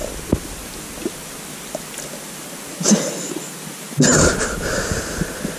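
Two short sneeze-like bursts of breath: a small one about three seconds in and a loud, sharp one about a second later.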